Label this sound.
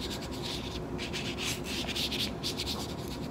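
paintbrush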